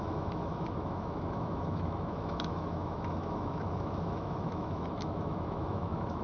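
Cat eating from a dish, its chewing on kibble making scattered small clicks and crunches, two of them sharper, about two and four and a half seconds in. A steady low rumble of background noise runs underneath.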